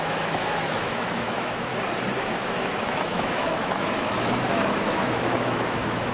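Steady rushing of a shallow river, with the low running of a Jeep Liberty's engine underneath as the SUV drives through the ford and out onto the bank. A brief click near the end.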